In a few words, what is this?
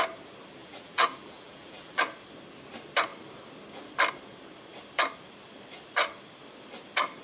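clock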